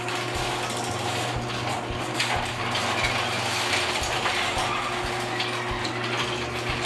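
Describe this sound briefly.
Sectional garage door closing under an electric opener. The motor hums steadily while the rollers click and rattle irregularly along the steel tracks, one of them a freshly replaced roller. The sound stops shortly after the door reaches the bottom.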